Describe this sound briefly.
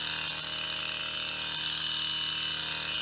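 Small two-stroke engine of a petrol long-reach pole hedge trimmer running steadily at high revs while cutting weeds and brambles.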